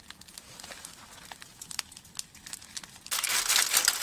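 Aluminium foil being handled: a few scattered light clicks, then from about three seconds in a loud, dense crinkling as the foil around the cooked trout is moved.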